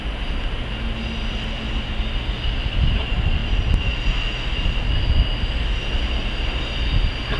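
A Virgin Class 221 Super Voyager diesel multiple unit approaching at speed: a steady low rumble of engines and wheels on the rails, with a high thin whine held above it, getting a little louder about two and a half seconds in.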